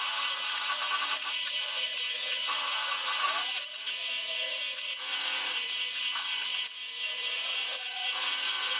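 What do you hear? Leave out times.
Milling machine's end mill cutting an aluminium block: a steady high cutting hiss over the machine's running tone, broken by several short gaps.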